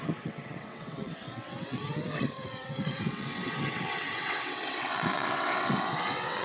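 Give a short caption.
Align T-Rex 700 nitro RC helicopter in flight, its nitro engine and rotor running at full flying speed.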